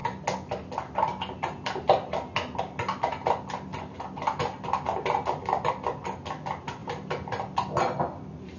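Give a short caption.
Eggs being beaten with a steel spoon in a glass bowl.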